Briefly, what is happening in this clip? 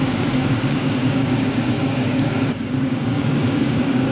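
Fried rice with spinach and peas sizzling in a nonstick frying pan as it is stir-fried.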